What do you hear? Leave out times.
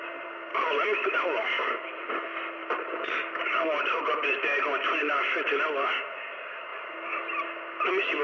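Voices coming over a two-way radio channel, thin-sounding and garbled so the words can't be made out, with a steady faint tone running underneath.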